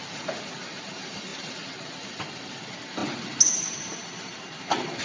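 Machinery of an automatic balancing-ring production line running with a steady mechanical hiss and hum. Scattered clicks and knocks come from the stations, and a sharp high-pitched sound about three seconds in fades over half a second.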